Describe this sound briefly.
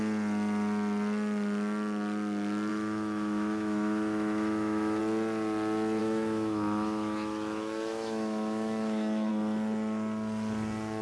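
50cc two-stroke gasoline engine of a large radio-controlled Edge 540T aerobatic plane running at a steady, high throttle, its pitch rising and falling slightly as the plane hovers and climbs on its propeller.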